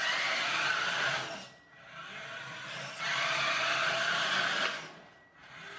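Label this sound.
RC car motor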